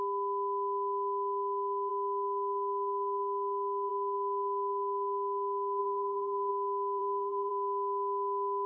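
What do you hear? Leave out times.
Steady broadcast test tone from the RAI Uno test card: two pure tones sound together without a break, a strong lower one and a higher one.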